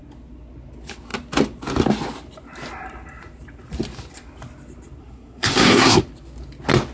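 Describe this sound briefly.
Tape being torn from a cardboard package.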